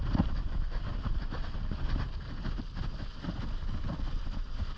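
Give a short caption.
Bicycle tyres rolling over a leaf-covered gravel track, with wind buffeting the microphone and small rattles from the bike over bumps. A couple of sharper knocks stand out.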